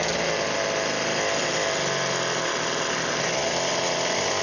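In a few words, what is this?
hedge trimmer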